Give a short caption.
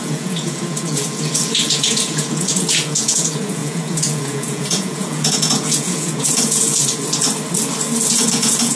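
A shower head running, its water spraying steadily onto the tile and shower floor, with a few sharp knocks.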